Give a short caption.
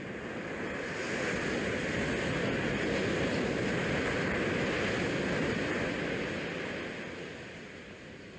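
Wind buffeting a GoPro's microphone on an open ship deck.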